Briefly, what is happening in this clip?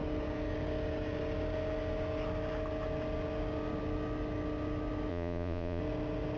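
Aquarium equipment running: a steady electric hum of a few held tones over an even hiss, unchanging throughout.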